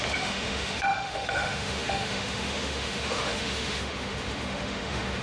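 Boiled spaghetti sizzling as it is tipped from a pot into a hot frying pan of sautéed garlic and chilli, with a few short ringing clinks of metal cookware about a half and one seconds in and again near the end.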